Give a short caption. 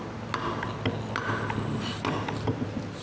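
Steel shaft and its gears being worked out through a lathe quick change gearbox casting.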